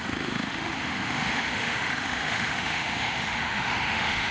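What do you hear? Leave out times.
Eurocopter EC135 P2 air-ambulance helicopter lifting off and flying away, its rotor and twin turbines running loud and steady.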